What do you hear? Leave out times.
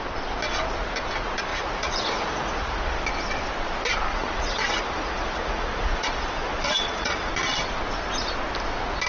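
Irregular sharp cracks and snaps over a steady hiss.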